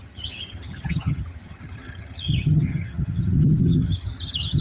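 Small birds chirping and twittering in short high calls, with low rumbling bursts about a second in and again through the second half, loudest toward the end.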